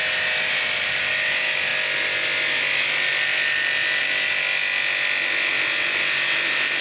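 Pressure washer running steadily: the pump hums under the hiss of the high-pressure water jet spraying onto a motorcycle's rear mudguard.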